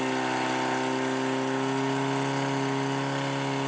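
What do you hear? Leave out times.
Portable fire pump's engine running at high revs under load, pumping water into the hose lines.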